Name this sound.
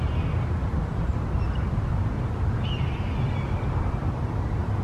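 hawk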